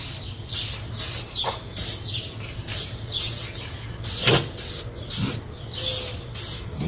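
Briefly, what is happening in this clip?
Aerosol spray-paint cans hissing in many short bursts in quick succession.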